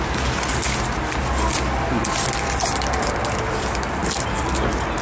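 Steady outdoor background noise with a low hum and faint distant voices, with scattered sharp crinkles and clicks from a paper wrapper handled close to the microphone.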